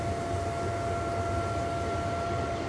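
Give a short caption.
TER train of VR2N double-deck coaches with an electric locomotive rolling slowly past, a steady rumble with a steady high whine over it.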